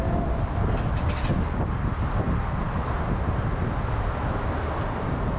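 Steady low rumbling background noise, with a few sharp clicks about a second in.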